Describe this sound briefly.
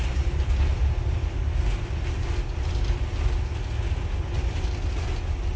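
Steady running noise inside a diesel-electric locomotive's cab at speed: a deep engine rumble with a steady hum over it, and a few brief clacks now and then.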